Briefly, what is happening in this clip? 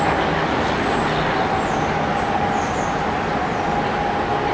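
Steady rumble and hum of Metro-North electric multiple-unit trains at a station platform.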